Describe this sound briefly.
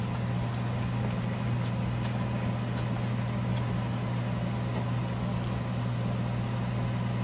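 Electric fan running with a steady low hum, and two faint taps late on.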